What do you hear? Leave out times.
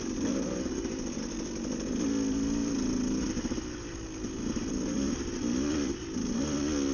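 Dirt bike engine under way, its revs rising and falling continually as the throttle is worked over the trail. There are short dips where the throttle is rolled off.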